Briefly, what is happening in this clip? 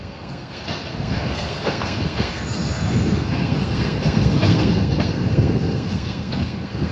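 A passenger train's coach wheels running on the track, clicking irregularly over rail joints and junction points, with a few brief thin wheel squeals.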